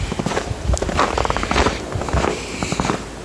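Footsteps in snow: several uneven, irregular steps.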